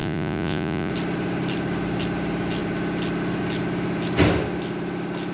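Ratchet wrench clicking about twice a second as a socket is worked in a car's engine bay, over a steady mechanical hum. One loud knock comes a little past four seconds in.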